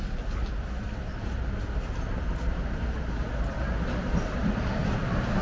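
Street traffic rumble, a low steady sound that grows gradually louder toward the end.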